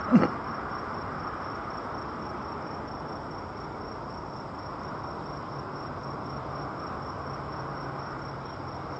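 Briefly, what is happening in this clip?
Steady high-pitched insects trilling.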